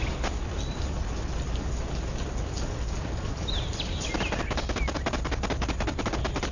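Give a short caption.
Steady rain falling, with scattered short chirps of small songbirds.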